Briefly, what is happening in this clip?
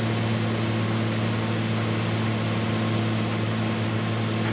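Piper light aircraft's piston engine and propeller droning steadily, heard inside the cabin on final approach.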